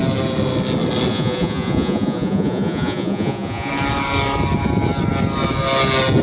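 Twin propeller engines of a large-scale radio-controlled F-82 Twin Mustang model flying past, a steady buzzing drone whose pitch slides down partway through as the model passes.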